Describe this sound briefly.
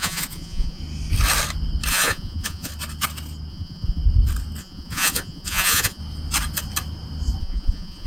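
Wet concrete mix being worked and shaped by hand into a ramp: irregular short scrapes and clicks of grit and tool against the mix.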